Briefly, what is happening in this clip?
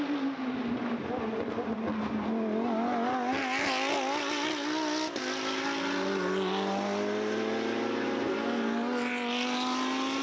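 Lamborghini Huracán GT3 race cars' V10 engines going past at racing speed, the pitch falling on downshifts under braking and climbing again on the upshifts, with more than one car overlapping at times. A few short crackles come near the downshifts.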